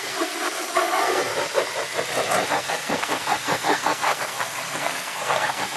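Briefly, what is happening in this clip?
Gas torch flame hissing steadily against the stainless steel of a new wood stove, warming the metal until it changes colour: the pre-heat given to a new stove before its first fire.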